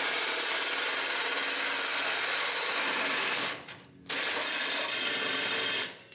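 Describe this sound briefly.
Cordless drill driving a hole saw through the sheet-steel radiator support.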